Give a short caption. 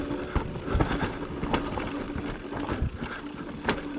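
Trek Rail electric mountain bike descending a rough dirt trail: tyres rolling and skidding over dirt and roots, with the frame, suspension and chain knocking and rattling over the bumps.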